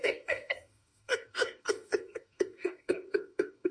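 Person laughing hard in a fit of laughter: a short run of laughs, a brief catch about a second in, then a long even string of 'ha' bursts at about four a second.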